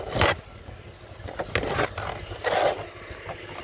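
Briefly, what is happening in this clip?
Irregular scraping and rustling bursts with one sharp click, from a handheld camera being jostled about.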